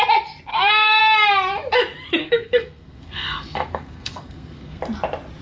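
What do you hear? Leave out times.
High-pitched laughing and squealing.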